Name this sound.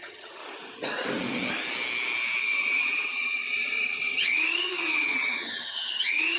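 rotary tool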